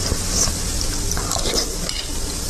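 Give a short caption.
Metal spoon clinking and scraping against cooked beef marrow bones and a plate, a string of scattered sharp clicks over a steady high hiss.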